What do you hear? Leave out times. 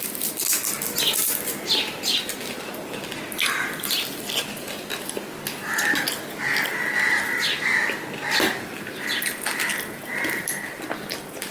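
Close-up eating sounds of a man eating fried hilsa fish with rice by hand: wet chewing with irregular lip-smacking clicks as he picks the fish off its bones.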